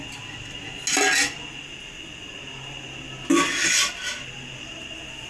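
Two metallic clanks of kitchen utensils against a frying pan, about a second in and again at about three and a half seconds, each ringing briefly.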